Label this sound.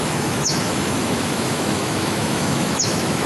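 chirp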